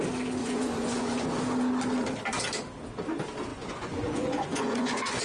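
Tomra reverse vending machine running: a steady motor hum that stops a little over one and a half seconds in, over continuous rattling and clatter of containers.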